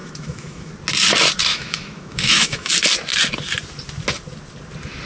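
Knife cutting through a leek on a bamboo chopping board: a few short crisp slicing rasps, then a single sharp tap of the blade on the board late on.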